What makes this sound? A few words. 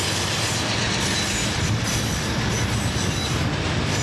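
freight train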